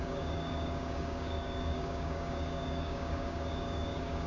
Eingangshalle, Reisender, technische Geräusche
Der Bahnhof Limburg Süd liegt in der Nähe der mittelhessischen 36.000-Einwohner-Kreisstadt Limburg auf dem Eschhöfer Feld-Gebiet des Limburger Stadtteils Eschhofen beim Streckenkilometer 110,5 der Schnellfahrstrecke Köln–Rhein/Main [...]Durchfahrende ICE können den Bahnhof darauf ohne Geschwindigkeitsverminderung mit bis zu 300 km/h passieren.
entry hall, traveller, technical sounds
The station is served by regular InterCityExpress services. Due to Limburg's relatively small size, passenger traffic is rather low, although commuters to Frankfurt am Main value the fast connections. Some 2,500 people use the station daily. The station has four tracks in total, of which two are equipped with a platform and two allow through trains to pass the station unobstructed at speeds of up to 300 km/h. Track one's platform, used by trains to Frankfurt, Mainz and Wiesbaden, also houses the ticket office.